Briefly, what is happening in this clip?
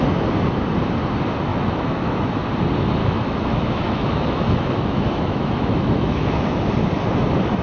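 Ocean surf breaking and washing up the sand in a steady, continuous rush.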